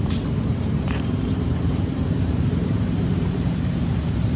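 Steady outdoor background rumble, with a couple of faint clicks about a third of a second and a second in.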